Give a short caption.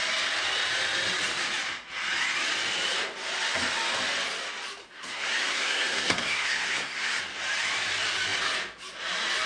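Small electric drive motor of a DIY Bluetooth RC toy car running in spurts as it drives, with a rasping whirr whose pitch slides up and down with speed.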